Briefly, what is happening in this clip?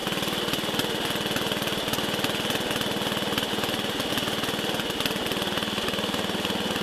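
1967 Montgomery Ward Squire 10 garden tractor's engine running steadily as the tractor is driven, heard close up from the seat.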